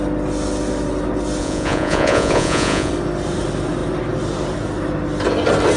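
Automatic rice weighing and packing machine running with a steady hum. Two louder rattling bursts come through, about one and a half seconds in and again near the end.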